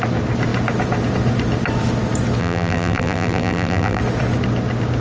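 A few faint, light ticks and clicks at uneven intervals, the loudest a little over one and a half seconds in, over a steady low hum.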